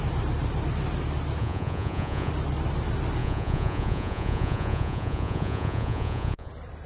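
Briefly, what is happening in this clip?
A boat's engine running steadily under way, with a low hum under the rush of the propeller wash churning the wake at the stern.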